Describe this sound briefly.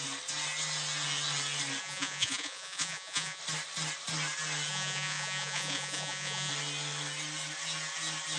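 Angle grinder with a sanding disc running steadily against a pallet-wood board, a motor whine over the rub of the disc on the wood.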